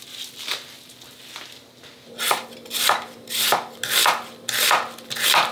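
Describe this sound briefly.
Plastic cling film crinkling as it is gathered and wrapped around a pile of shredded vegetables.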